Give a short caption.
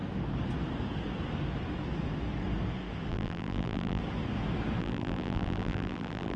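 Steady hiss of heavy rain.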